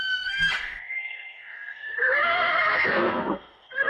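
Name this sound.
horse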